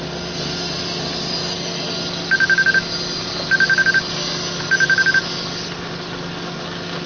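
Three short bursts of rapid high-pitched beeps from a dozer's in-cab proximity-warning alarm, each a quick string of about six pips, over the steady hum of the dozer's engine running. The alarm is warning the operator of a pedestrian inside the warning zone around the machine.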